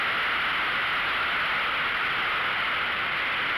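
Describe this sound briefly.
Yamaha XVS1300A Midnight Star V-twin with a Vance & Hines Pro Pipe 2-into-1 exhaust, running at road speed under heavy wind noise.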